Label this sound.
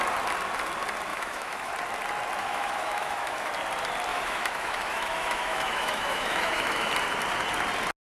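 crowd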